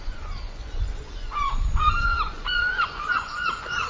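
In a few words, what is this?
goose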